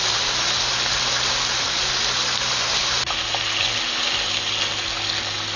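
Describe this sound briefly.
Slices of soy-marinated pork loin frying in oil in a non-stick frying pan over a low gas flame, sizzling steadily.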